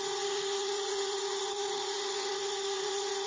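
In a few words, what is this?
lathe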